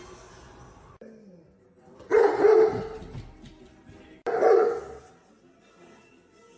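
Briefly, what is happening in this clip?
A dog barking.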